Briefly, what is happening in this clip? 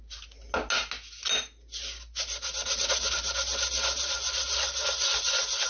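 A small steel part rubbed back and forth by hand on sandpaper laid flat on a metal plate, lapping it down a few hundredths of a millimetre to a fit.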